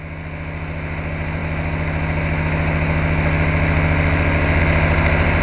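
Paramotor engine and propeller running steadily in flight, a low pulsing drone that fades in from silence and grows louder.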